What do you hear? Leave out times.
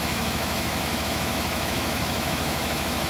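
Large band sawmill running steadily as its blade saws lengthwise through a big trembesi (rain tree) log.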